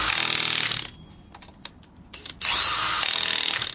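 Cordless impact wrench tightening lug nuts on an RV trailer wheel. It fires in two bursts of about a second each, roughly two and a half seconds apart, and each burst opens with a rising whine as the motor spins up.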